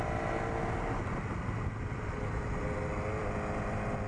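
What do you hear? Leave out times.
BMW S1000R's inline-four engine under way, its revs repeatedly rising and falling as the bike pulls through the gears.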